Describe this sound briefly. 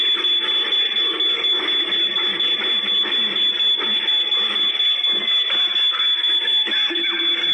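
Smoke alarm sounding a steady high-pitched tone, set off by burning food.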